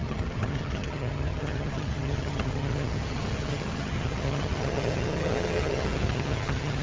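Road traffic on a wet city street: cars and double-decker buses running by in a steady low rumble. A passing engine's hum stands out briefly about five seconds in.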